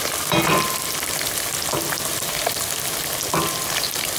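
Ground beef with freshly added diced carrot and onion sizzling and crackling as it fries in a pan. A wooden spatula scrapes and stirs through it a few times.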